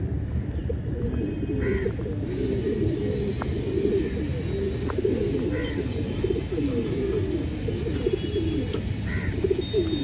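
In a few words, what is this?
pigeon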